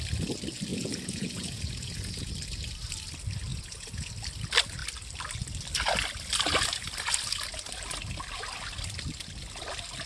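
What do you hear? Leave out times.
Shallow canal water sloshing and trickling around a person wading.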